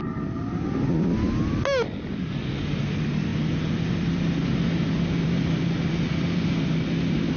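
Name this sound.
airplane engine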